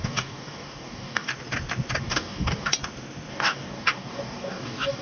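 Chef's knife knocking on a plastic cutting board while slicing carrots into thin strips, in light, irregular taps a few to the second.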